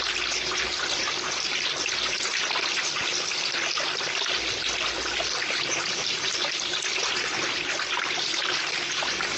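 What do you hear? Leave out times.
Small garden water feature trickling steadily into a pond, with many brief light splashes and drips as a goldfinch bathes in the shallow water.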